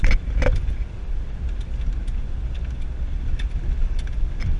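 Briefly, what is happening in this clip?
Off-road vehicle driving over a rough unmade track: a steady low engine and tyre rumble with loose rattles and knocks from the body.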